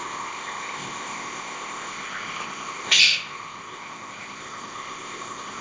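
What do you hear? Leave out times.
Blue quaker parrot (monk parakeet) giving three short, sharp calls that rise in pitch.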